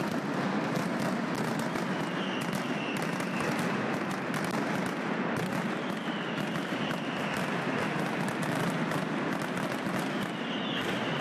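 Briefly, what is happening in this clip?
Mascletà: a continuous barrage of firecracker detonations, so dense that the bangs merge into one steady, loud crackling din.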